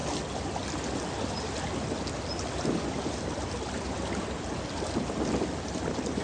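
Rushing, splashing water of a container ship's bow wave breaking past, over a steady low rumble.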